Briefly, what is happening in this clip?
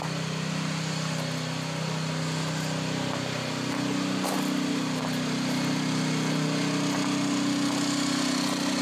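Gas-engine pressure washer running steadily under a steady hiss.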